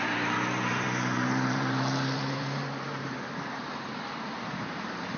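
Engine of a classic sports car driving past with a steady note. It grows louder to a peak about one and a half seconds in, then fades, over a rushing haze of road noise.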